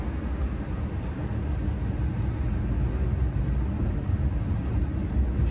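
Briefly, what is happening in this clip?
Brookville Liberty streetcar heard from inside: a steady hum while it stands with its doors open.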